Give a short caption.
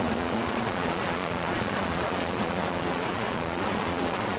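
Riding motorcycle: wind rushing over the microphone fills the sound, with the engine's hum underneath.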